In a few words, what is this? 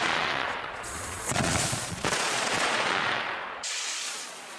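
fireworks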